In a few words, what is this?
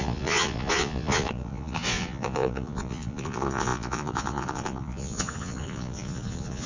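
spoon stirring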